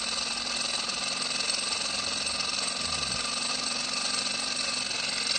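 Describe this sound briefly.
Small model Stirling engine running steadily on the heat of a tea light, its piston and flywheel working with a continuous mechanical rattle.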